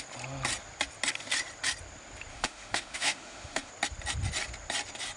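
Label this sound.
knife on bamboo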